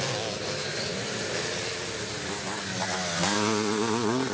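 Engines of vintage twinshock motocross bikes racing on the track, their pitch rising and falling as the riders work the throttle, a nearer bike growing louder about three seconds in.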